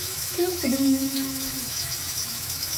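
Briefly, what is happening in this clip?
Water running from a bathroom sink tap into the basin during scrubbing.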